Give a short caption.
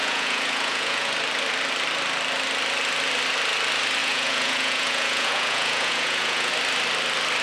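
John Deere garden tractor's small engine running steadily under load as it drags a weighted stoneboat across a dirt track, with a constant hiss over the engine note.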